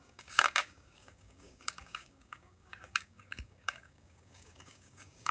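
Orange corrugated plastic conduit (3/4-inch hose, slit lengthwise) crackling and clicking as it is pressed by hand onto the edge of an electric meter base. The clicks are scattered, with louder crackles about half a second in and near the end.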